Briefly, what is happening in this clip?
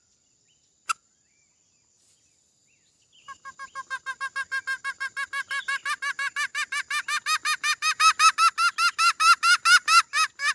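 Junglefowl lure call.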